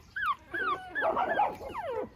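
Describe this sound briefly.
Pekingese puppies whining.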